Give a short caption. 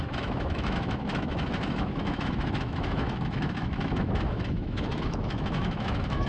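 Great Coasters International wooden roller coaster train being hauled up its chain lift hill: the lift chain and the train's ratcheting anti-rollback dogs clatter in a rapid run of clicks over a steady low rumble.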